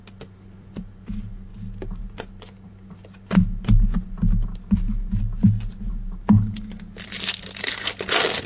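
Basketball card pack wrappers being torn open and crinkled, with a few knocks and taps from the handling. The loudest crackly tearing comes about two thirds of the way through.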